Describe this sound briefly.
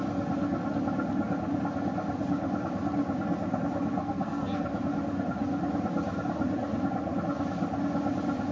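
Car ferry's engines running steadily under way: a constant drone with several held tones over a low rumble.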